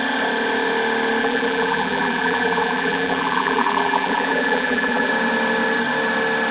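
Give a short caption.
Drill press running steadily, with a constant whine, as a large Forstner bit bores into a thick wooden disc.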